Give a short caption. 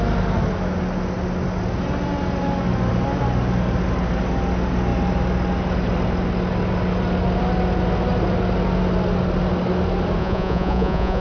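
Claas Scorpion 756 VariPower telehandler's diesel engine working under load, with a whine that rises and falls in pitch as it drives and works the boom to scoop and lift a grab of manure.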